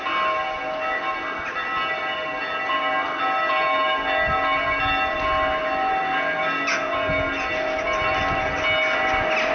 Mistrzejowice Bus Depot, Kraków, Poland - (881) Bells
Recording of bells from near church caught accidentally while passing through bus depot.
Recorded with Olympus LS-P4
województwo małopolskie, Polska